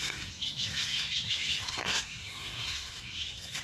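Several birds chirping and calling over a low, even rumble, with one short knock about two seconds in.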